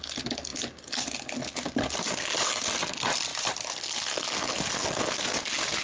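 Cellophane shrink-wrap on a DVD case being torn and peeled off, a continuous crackling and crinkling of thin plastic that grows busier from about one and a half seconds in and stops near the end.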